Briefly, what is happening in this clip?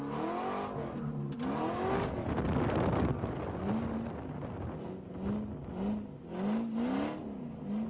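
Drift car's engine heard from inside the cabin, its pitch rising and falling over and over as the driver works the throttle through a drift.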